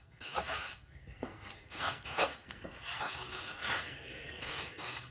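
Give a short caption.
Aerosol spray-paint can hissing in short bursts, about eight in a row, the last one longer.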